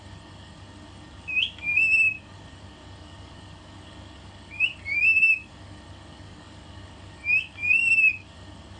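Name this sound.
myna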